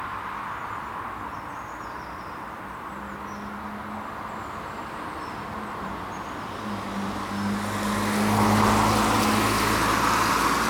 Contención Island Day 27 outer west - Walking to the sounds of Contención Island Day 27 Sunday January 31st
The Drive Westfield Drive Oakfield Road Kenton Road
The lightest of snow falls
dusts the ground
Six runners
six walkers
Mock-Tudor wood
on the ugly houses
closed curtains
England, United Kingdom, 31 January 2021